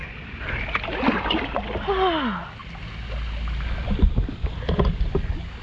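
Water sloshing and splashing in a rock pool as a person eases in, with a short falling "ooh" from her about two seconds in. A low rumble on the microphone and several small knocks follow about four to five seconds in.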